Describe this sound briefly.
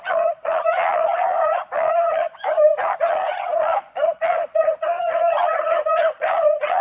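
A pack of beagles baying and yelping almost without pause, several voices overlapping, as they work a rabbit's scent. The chorus drops off briefly a few times.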